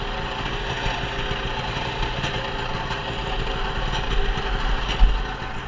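1971 Ski-Doo TNT 640 snowmobile's two-stroke twin engine running steadily.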